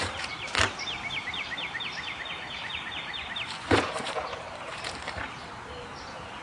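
Outdoor ambience with a small bird singing a fast trill of high, repeated notes, about five a second for a couple of seconds. A few sharp knocks sound over it, the loudest about half a second in and about three and a half seconds in.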